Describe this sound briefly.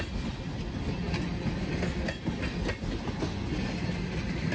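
Freight train tank cars rolling past close by: a steady rumble of wheels on rail, with a quick irregular clatter of clacks from the wheels over the rail joints.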